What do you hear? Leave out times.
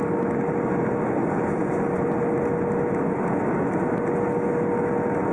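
Cabin noise of an Airbus A319 on final approach to landing.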